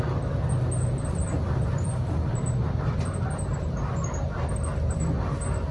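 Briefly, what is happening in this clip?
Hino R260 coach under way, heard from inside the cabin: a steady low rumble of its diesel engine and road noise.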